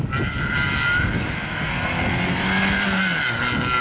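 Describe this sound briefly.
Škoda Fabia slalom car's engine revving hard, its pitch rising and falling with throttle lifts and gear changes as it is thrown through the cones.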